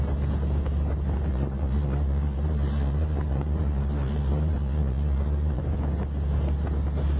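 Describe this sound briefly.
Boat engine running with a steady, loud, low drone.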